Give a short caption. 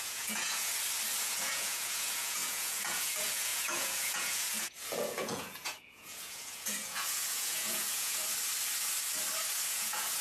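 Food sizzling in hot oil in a pan while a spoon stirs it, scraping and knocking against the pan.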